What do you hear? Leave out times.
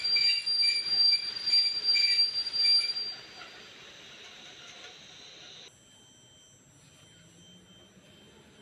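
Intercity passenger coaches rolling along the platform.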